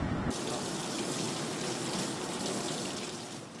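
Water running from a tap onto hands being rinsed, cutting in suddenly about half a second in after a low rumble and easing slightly near the end.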